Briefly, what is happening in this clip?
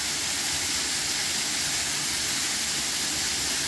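Small stream waterfall, a few metres high, falling over a rock ledge into a shallow pool: a steady rush and splash of water.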